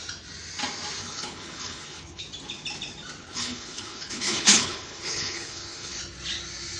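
Wooden nest box being handled and opened, with scattered light clicks and knocks; the loudest knock comes about four and a half seconds in.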